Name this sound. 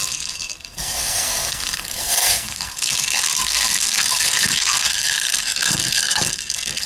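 ice in glass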